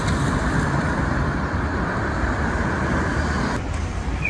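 Steady city traffic rumble, strongest in the low range. The background changes abruptly a little under four seconds in.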